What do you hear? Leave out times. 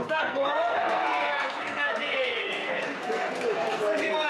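Men's voices shouting excitedly as a free-kick goal goes in to level the score.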